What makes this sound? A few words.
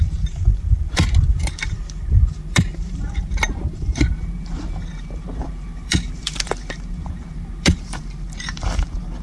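knocks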